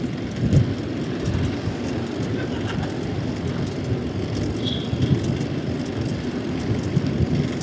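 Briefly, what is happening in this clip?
Steady rumble of tyre, road and wind noise while riding a bicycle through city traffic, with occasional knocks as the bike jolts over bumps in the road.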